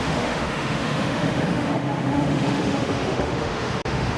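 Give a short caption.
Steady hiss of street traffic on a rain-soaked road, tyres swishing on wet asphalt.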